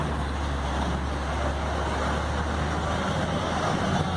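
Cargo truck engine running nearby with a steady low hum, over the noise of street traffic.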